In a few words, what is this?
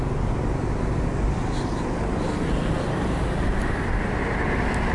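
ambient noise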